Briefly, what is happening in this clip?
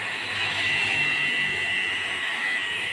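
Electric hair clipper buzzing steadily while cutting hair.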